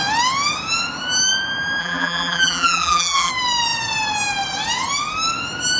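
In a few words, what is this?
police siren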